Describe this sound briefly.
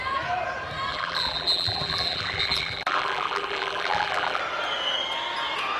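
A basketball bouncing on a hardwood gym floor now and then, under crowd and player voices and shouting that echo in a large gymnasium.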